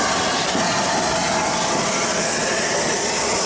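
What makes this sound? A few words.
steam locomotive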